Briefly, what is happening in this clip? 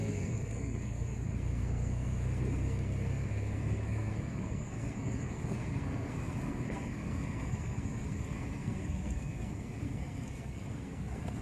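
Car heard from inside its cabin while driving on a concrete road: steady engine and tyre noise.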